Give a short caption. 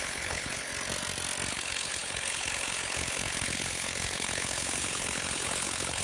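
Bosch jigsaw running.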